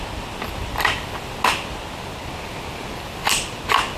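Four rifle shots from a .223/5.56 AR-style rifle fitted with a Troy Medieval muzzle brake: two about half a second apart about a second in, then two more about half a second apart past the three-second mark. Each is a sharp crack that dies away quickly.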